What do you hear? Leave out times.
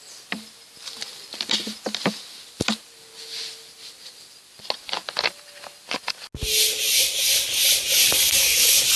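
A few faint clicks and rustles over near silence.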